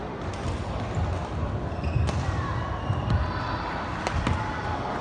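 Badminton rally on a wooden court: sharp racket-on-shuttlecock hits, the loudest a smash about four seconds in, with sneaker squeaks on the floor over the hall's background murmur.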